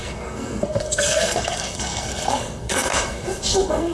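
Liquid pouring and sloshing from an opened plastic juice jug, with one sharp knock just before three seconds in.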